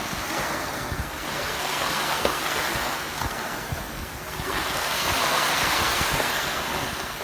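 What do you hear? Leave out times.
Small waves breaking and washing up a sandy beach.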